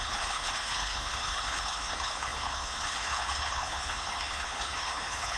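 Steady hiss of moving water in a large fountain pool, with wind rumbling on the microphone.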